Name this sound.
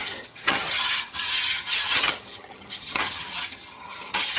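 pizza peel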